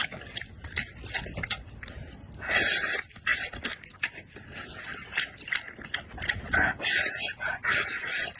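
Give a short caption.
A person slurping spicy, sauce-coated noodles off chopsticks, with wet chewing between.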